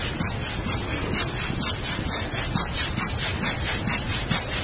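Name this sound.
air blower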